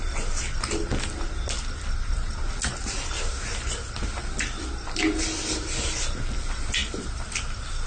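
Fingers mixing rice and fish curry by hand on a leaf plate: soft wet squishes and scattered sticky clicks, with a mouthful taken near the end.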